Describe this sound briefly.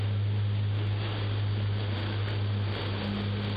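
Diesel multiple-unit trains, a Pacer railbus among them, running through a station.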